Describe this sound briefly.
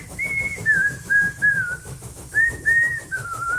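A person whistling a tune.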